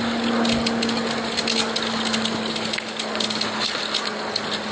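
Ride noise from a Linear Limo recumbent bicycle rolling along a paved trail: a steady rumble and hiss with frequent small crackles and clicks, one sharper click about three seconds in, and a steady low hum underneath.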